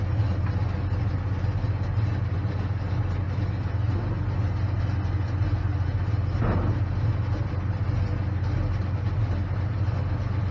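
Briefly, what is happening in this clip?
A vehicle engine idling steadily.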